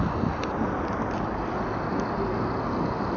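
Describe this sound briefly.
Steady outdoor night-time background noise, a low even rumble.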